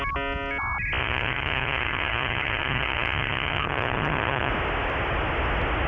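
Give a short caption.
Dial-up modem connecting over a phone line.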